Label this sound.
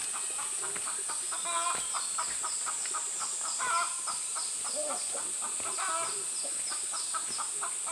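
pigs and chickens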